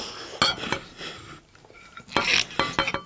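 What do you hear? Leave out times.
Close-miked eating: a spoon scraping and clinking on a ceramic plate, and wet chewing of curry and rice in irregular bursts.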